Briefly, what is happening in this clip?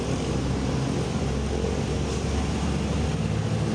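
A vehicle engine running steadily, a low even hum with road traffic noise around it.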